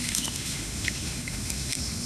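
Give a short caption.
Outdoor morning ambience: birds chirping in short runs and a steady high insect whine over a low wind rumble, broken by a few sharp clicks.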